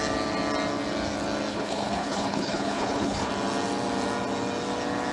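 Several radio-controlled model warbird planes flying at once, their propeller engines running in a steady, layered drone, the pitches slowly shifting as they move about.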